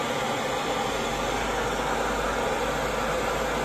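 Handheld gas-cartridge blowtorch burning steadily with an even hiss while its flame heats a pipe end.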